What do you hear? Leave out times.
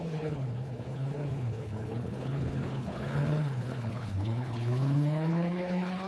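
Off-road 4x4 engines revving under load through deep mud.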